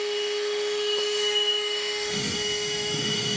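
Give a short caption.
AGARO CV1079 cordless car vacuum cleaner running with a steady high motor whine.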